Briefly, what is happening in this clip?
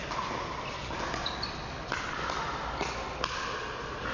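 Pickleball paddles hitting a plastic ball in a doubles rally: several sharp pocks, spaced irregularly, echoing in a large indoor hall over a background murmur of voices and play on other courts.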